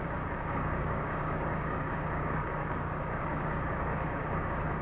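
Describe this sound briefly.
Kenworth T880's 450 hp Cummins diesel engine running steadily, a low even drone that holds the same pitch throughout.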